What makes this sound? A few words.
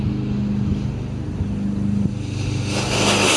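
rocket motor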